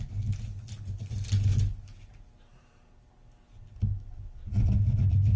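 A hand blade scraping and rubbing as it cuts a soft plastisol worm lure out of paper on a tabletop, in two spells of about two seconds with a quieter gap between.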